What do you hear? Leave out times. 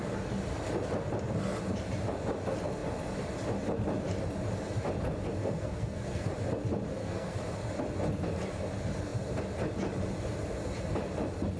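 Narrow-gauge (762 mm) Yokkaichi Asunarou Railway electric train running, heard from inside the cab: a steady rumble of wheels and motors, with occasional sharp clicks.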